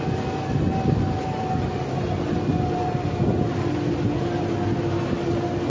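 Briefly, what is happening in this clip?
Steady engine rumble of a vehicle being ridden, with a constant whine over it as it rolls along.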